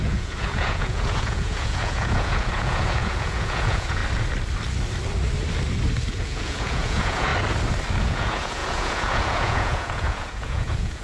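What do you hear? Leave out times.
Wind buffeting a GoPro's microphone during a downhill ski run, a heavy steady rumble. Over it, the hiss of skis sliding over groomed snow rises and falls with the turns.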